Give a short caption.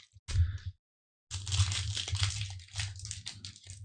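Foil wrapper of a Pokémon Vivid Voltage booster pack crinkling and tearing as it is picked up and ripped open, in three spells of crackle with short pauses between.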